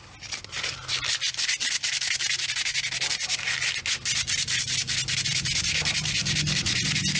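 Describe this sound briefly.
Hand sanding of a wooden hammer handle with sandpaper.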